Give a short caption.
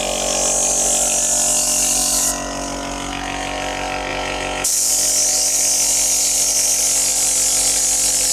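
Gravity-feed spray gun hissing in stretches as the trigger is pulled and released, spraying thick latex paint through compressed air.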